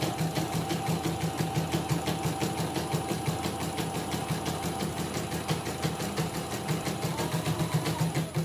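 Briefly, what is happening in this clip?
CNY E900 embroidery machine stitching a test design, a rapid steady patter of needle strokes over a motor whine that slides up and down in pitch as the hoop moves.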